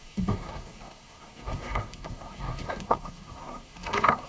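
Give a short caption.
Irregular knocks, bumps and scrapes picked up through an underwater camera housing as small sharks jostle against the camera rig.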